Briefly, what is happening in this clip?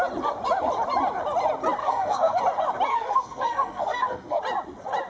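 A dense chorus of many animals calling at once. Short calls rise and fall in pitch and overlap without a break.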